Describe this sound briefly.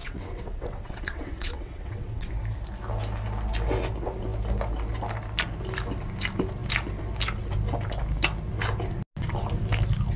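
Close-miked chewing and biting of chicken curry and rice eaten by hand: wet mouth smacks and clicks throughout.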